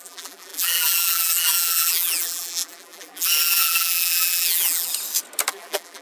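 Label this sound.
angle grinder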